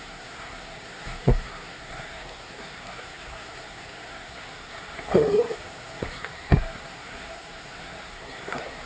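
Muffled, steady murmur of river water heard through an underwater camera housing, with three dull knocks on the housing, about one and a half, five and a half and seven seconds in.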